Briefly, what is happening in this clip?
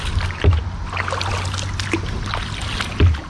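Paddling a Wilderness Systems Tsunami 120 sea kayak across calm lake water: paddle blades dipping and splashing, water dripping and rushing along the hull.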